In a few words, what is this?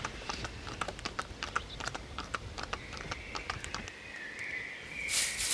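horse hooves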